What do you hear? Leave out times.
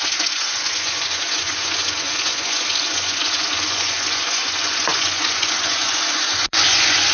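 Onions, green capsicum and green onion stir-frying in hot oil in a non-stick pan on high heat: a steady sizzle, stirred with a plastic spatula.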